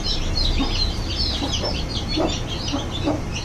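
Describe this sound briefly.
Aseel chicks peeping: a rapid, continuous stream of short high chirps.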